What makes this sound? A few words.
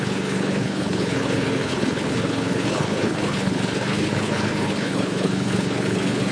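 lawn mower engine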